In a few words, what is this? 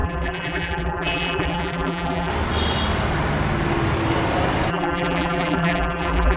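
traffic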